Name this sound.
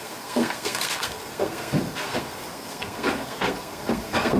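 wood handling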